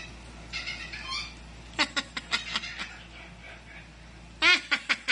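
Cockatoo giving two runs of short, rapid, sharp calls, about six in each. The first run starts about one and a half seconds in; the second starts with the loudest call just before four and a half seconds in.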